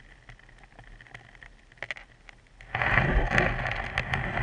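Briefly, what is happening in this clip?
Creek water rushing and sloshing around a GoPro's waterproof housing held underwater in a shallow stream, heard muffled through the housing, with scattered knocks and scrapes as the housing bumps the stream bed.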